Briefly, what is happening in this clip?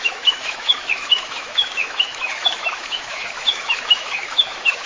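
Small birds chirping in quick, repeated short notes.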